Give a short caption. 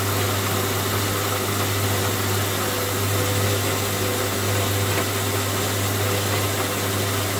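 Hoover front-loading washing machine turning its drum slowly with a wet load of towels.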